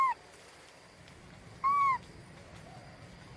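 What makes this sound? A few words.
monkey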